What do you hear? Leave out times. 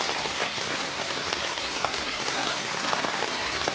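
Steady rain falling on wet pavement and leaves: a dense, even patter of drops that holds the same level throughout, with no thunder.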